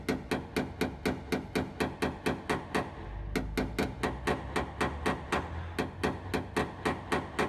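Rapid light hammer taps on a Chevrolet Camaro's fender, about four a second and evenly paced, with two short pauses. This is paintless dent repair: tapping down the small high spots left after pushing out the dent.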